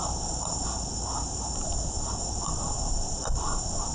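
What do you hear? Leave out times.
About half a dozen sharp computer mouse clicks, spaced irregularly.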